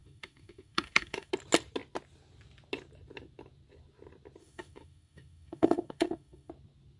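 Scattered clicks, taps and light scratches of a small plastic Littlest Pet Shop toy figure being handled and moved about on a wooden desk and a beaded mat, busiest about a second in and again around five and a half seconds in.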